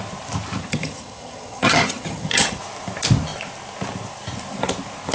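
K'nex plastic rods and connectors being handled and snapped together, giving a handful of sharp clicks, the loudest about two seconds in and again near the end, among lighter ticks of the pieces.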